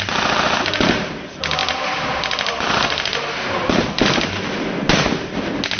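Rapid bursts of blank machine-gun fire, with several louder single rifle shots spread through them, from a battle reenactment firing blanks.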